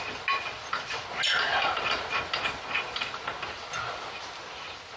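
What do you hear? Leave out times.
Scattered light metallic clicks and clinks of brake hardware being handled and fitted against the brake rotor.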